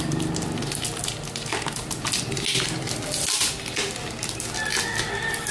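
Brown packing tape being picked at, peeled and torn off the end of a cardboard mailing tube, with irregular crackles and crinkling of the plastic packing inside.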